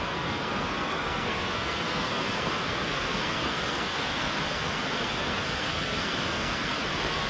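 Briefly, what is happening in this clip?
Waterfall, water pouring over rock ledges: a steady, unbroken rush.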